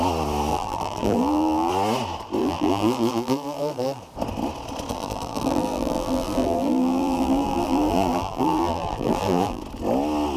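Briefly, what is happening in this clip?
Enduro dirt bike engines revving hard in repeated surges, the pitch climbing and dropping again and again as the bikes work up a steep hill, with a couple of brief lulls.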